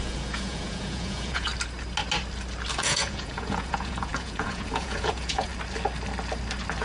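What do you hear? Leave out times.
Kitchen handling sounds: the peeled lid and plastic sachets of an instant noodle cup rustling, with irregular clicks and knocks of a pot and utensils on a gas stove.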